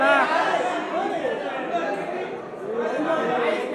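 Indistinct chatter of several voices talking at once, with the echo of a large hall.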